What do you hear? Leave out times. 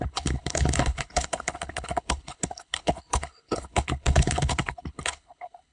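Typing on a computer keyboard: runs of quick keystrokes.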